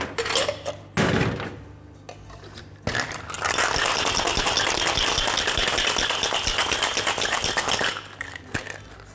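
Steel two-tin cocktail shaker closed with a sharp knock about half a second in. From about three and a half seconds in it is shaken hard for about four seconds, ice rattling against the tins in quick, even knocks of about six or seven a second, then it stops.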